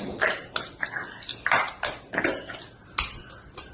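Hands working wet chilli masala paste into pieces of fish in a plastic tray: a string of soft, irregular wet clicks.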